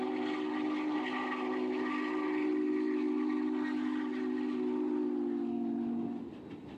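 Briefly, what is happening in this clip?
Steam locomotive chuffing at a steady beat while blowing its whistle.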